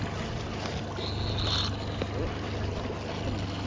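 Boat motor running steadily under wind and water noise, with a brief high tone a little over a second in.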